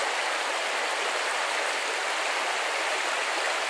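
Small forest brook rushing over rocks: a steady, even rush of running water.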